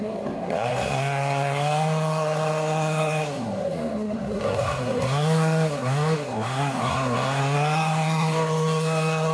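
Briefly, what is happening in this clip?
1/5-scale RC Mini cars' Zenoah 26cc single-cylinder two-stroke petrol engines revving up and down as the cars race through the corners.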